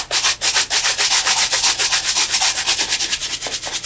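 Shoe brush swept rapidly back and forth over the leather upper of an Allen Edmonds Margate shoe, about seven strokes a second, easing off slightly near the end.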